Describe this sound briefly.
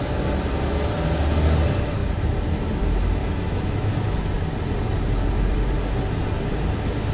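Mercedes-Benz Citaro C2 LE city bus with its Voith automatic gearbox, engine running under way.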